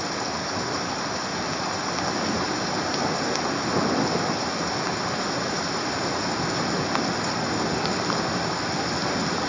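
Heavy thunderstorm rain pouring steadily, with a few faint ticks and a slight swell in loudness about three and a half seconds in.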